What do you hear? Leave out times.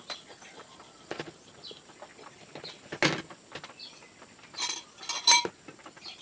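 Kitchen utensils and dishes clicking and clinking in an irregular scatter, with a few louder ringing metallic clinks.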